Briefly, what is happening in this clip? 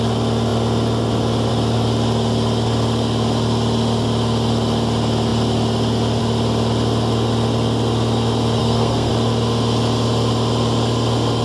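Cabin drone of a 1993 Velocity S-FG's 180 hp pusher piston engine and propeller in steady flight: a constant low hum with even overtones and a rushing noise over it, unchanging in pitch and level.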